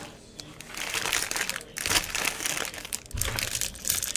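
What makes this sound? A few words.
foil wrapper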